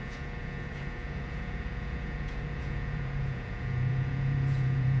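Steady machine hum, with a low drone that swells about four seconds in and drops off at the end.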